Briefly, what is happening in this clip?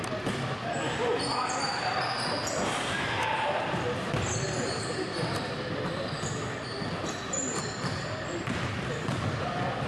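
A basketball being dribbled on a hardwood court, with players' voices calling out and a few short high squeaks, all echoing in a large gym.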